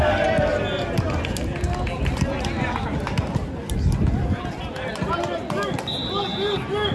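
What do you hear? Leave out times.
Players and spectators shouting and talking around an outdoor volleyball game, with sharp slaps and thuds of the ball being hit throughout.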